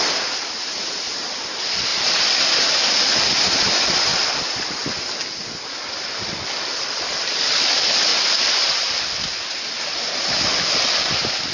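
Ocean surf washing onto the beach, swelling and fading every three to four seconds, with wind buffeting the microphone.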